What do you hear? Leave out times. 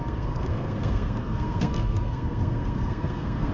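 Wind rushing over the microphone and road noise from a moving bicycle, with scattered small clicks.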